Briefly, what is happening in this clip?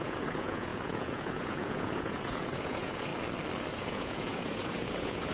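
Heavy rain pouring onto wet asphalt and pavement, a steady dense hiss.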